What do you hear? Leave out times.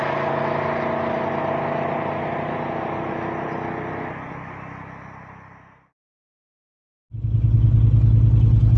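A 5.9-litre (360) V8 car engine running and revving.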